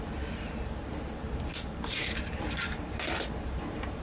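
A few sharp plastic clicks over soft handling rustle, beginning about two seconds in, with a close double click near the end: safety-eye backs being pressed down onto their stems inside a crocheted amigurumi head.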